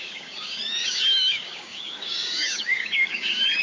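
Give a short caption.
Dawn chorus of several songbirds singing at once: many overlapping whistled phrases and trills.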